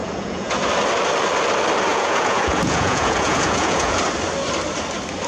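Aerial fireworks crackling in a dense, steady hiss that sets in suddenly about half a second in.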